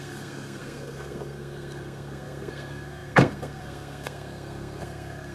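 Pontiac Wave's four-cylinder engine idling steadily after a cold start. A little past the middle, a single loud slam, the car door being shut.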